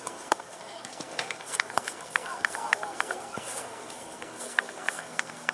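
Indistinct, distant voices of players and spectators on an outdoor soccer field, with a cluster of short sharp sounds a second or two in.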